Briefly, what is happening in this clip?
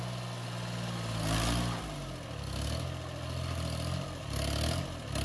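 Diesel engine of a VST Mitsubishi Shakti VT 224-1D 4WD mini tractor working hard while it pulls a trolley loaded with soil through soft dirt.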